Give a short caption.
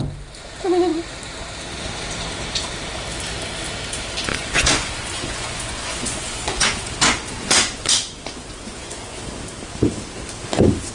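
Light rain hissing steadily on a concrete patio, broken by the sharp clicks of a pharaoh hound's jaws snapping shut as it bites at the falling drops.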